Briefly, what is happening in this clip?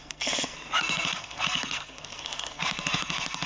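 Airsoft guns firing several rapid full-auto bursts one after another.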